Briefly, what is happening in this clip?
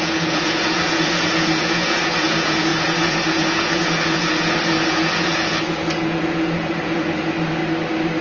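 Pulsed DC TIG welding arc from a MultiPro TIG315AD inverter welder, a steady hiss and buzz over the hum of the machine and its water cooler.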